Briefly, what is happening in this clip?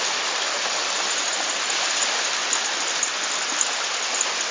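Small river waves lapping and washing against a stony shore, a steady wash with a few faint ticks.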